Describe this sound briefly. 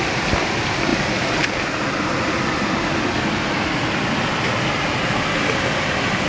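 Small waterfall: water rushing over stones in a narrow stream channel, a continuous, even rush.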